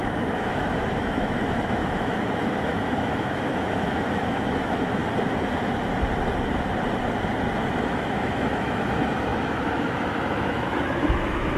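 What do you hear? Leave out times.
River rapids rushing over rocks: a steady, loud rush of white water.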